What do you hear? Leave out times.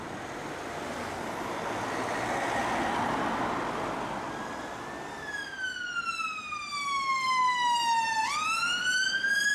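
Road traffic and a passing vehicle.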